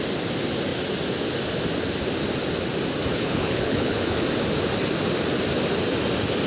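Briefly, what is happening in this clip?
Floodwater pouring through Binga Dam's open spillway gates and rushing down the concrete spillway: a loud, steady roar of water.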